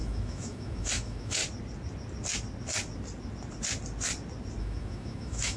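Rubik's cube faces being turned: seven short, sharp plastic clicks, mostly in pairs about half a second apart.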